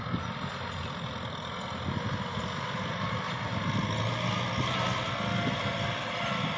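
Tractor's diesel engine running steadily under load as it pulls a rotary tiller through dry soil, slowly getting louder as it comes nearer.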